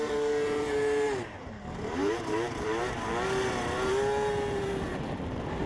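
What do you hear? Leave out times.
Yamaha Mountain Max 700 snowmobile's two-stroke triple engine running hard through deep powder, its pitch rising and falling over and over as the throttle is worked.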